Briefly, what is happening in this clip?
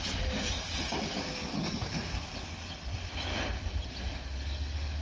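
Outdoor rural ambience: a steady low rumble, typical of wind on the microphone.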